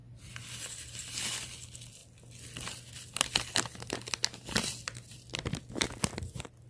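Crinkling and rustling of packaging being handled: a soft rustle for about two seconds, then a run of sharp crackles that stops shortly before the end.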